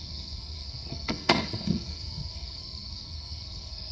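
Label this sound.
wrench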